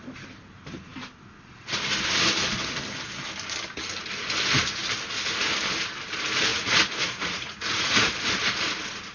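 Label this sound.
plastic bag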